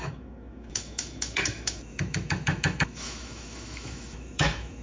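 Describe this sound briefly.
Kitchen knife cutting food on a wooden cutting board.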